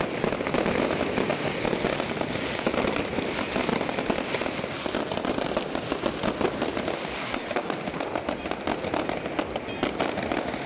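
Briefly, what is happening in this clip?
A continuous fireworks barrage: aerial bursts and firecrackers going off in rapid, overlapping bangs and crackles, with no break.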